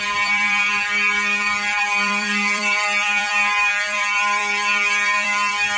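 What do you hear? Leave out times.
Simplex fire alarm horn sounding the building's evacuation alarm, one steady unbroken tone.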